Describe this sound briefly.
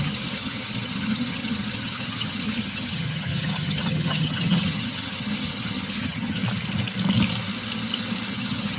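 Kitchen sink faucet running steadily, its stream falling on a shampooed head of hair and into the sink as hands rinse out the lather.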